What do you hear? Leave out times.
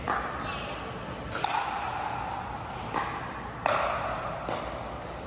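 Pickleball rally.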